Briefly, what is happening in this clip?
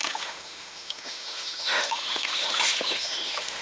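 River water splashing and trickling, with scattered knocks and scrapes, as inflatable PVC kayaks are hauled over a fallen tree blocking the river.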